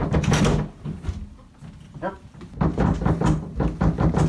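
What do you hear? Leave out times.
Closet doors rattling and bumping as they are handled.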